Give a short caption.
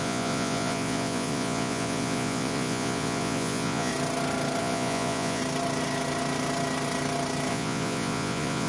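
Small gasoline engine of a Countyline log splitter running steadily.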